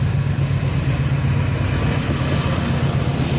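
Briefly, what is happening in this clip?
Passenger train passing close by. A diesel locomotive's rumble builds as it approaches.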